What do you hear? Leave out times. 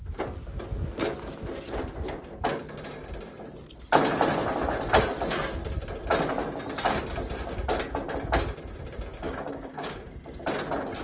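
Irregular knocks, bumps and scraping as a wooden roof truss is handled and swung upright by hand.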